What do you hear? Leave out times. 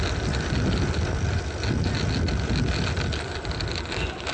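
Wind buffeting the microphone during a ride on a wet road, over steady road and tyre noise and a faint steady high whine.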